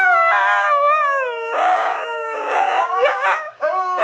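Huskies howling together, long wavering howls with more than one voice overlapping and a rougher, noisier stretch about two seconds in. The howling breaks off briefly near the end, then starts again.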